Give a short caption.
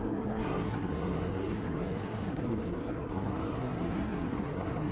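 Kawasaki 550SX stand-up jet ski's two-stroke engine running under throttle.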